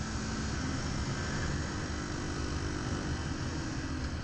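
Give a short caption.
Motorcycle engine running under way.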